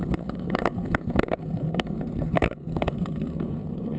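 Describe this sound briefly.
Steady rumble of wind on the microphone and knobby mountain-bike tyre noise rolling on asphalt, heard from a handlebar-mounted camera, with a few sharp knocks as the bike jolts over bumps.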